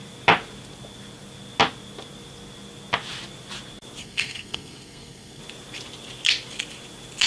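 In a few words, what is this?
battery handling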